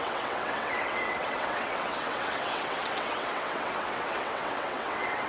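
Wind blowing steadily through pine trees, with small birds calling over it: a held whistled note about half a second in, a few short high chirps, and another brief whistle near the end.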